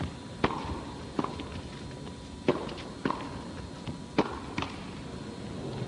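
Tennis ball being hit back and forth with racquets during a doubles rally, heard as about seven sharp pops of racquet strikes and ball bounces, half a second to a second apart.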